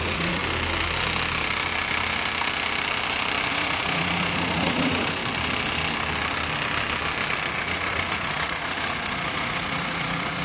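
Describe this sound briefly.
Electric hammer drill running almost without pause while setting dynabolt anchors in a terrace column.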